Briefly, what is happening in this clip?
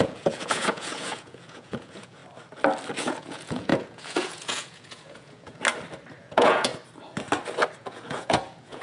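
Hands unwrapping and opening a sealed cardboard trading-card box: plastic wrap crinkling, cardboard scraping and knocking as the lid comes off and the cased cards are lifted out.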